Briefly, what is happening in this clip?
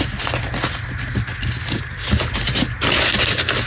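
US paper dollar bills being counted by hand: soft, repeated rustles and flicks as the notes are leafed through.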